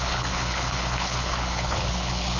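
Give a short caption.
Besan-battered egg pakoras deep-frying in hot oil in a steel kadai: a steady, dense sizzle, easing slightly in level.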